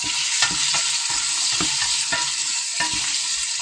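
Onions and carrots sizzling in hot olive oil in a stainless steel stockpot, stirred with a wooden spoon that knocks and scrapes against the pot about twice a second.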